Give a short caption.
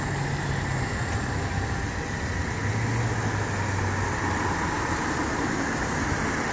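Steady low hum of motor-vehicle noise, even and unchanging, with no sudden sounds.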